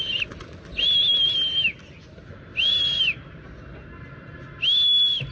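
A person whistling four times, with gaps of about a second or so. Each whistle is a steady high note that slides up at the start and drops at the end: a pigeon keeper's whistle driving his pigeons up to fly.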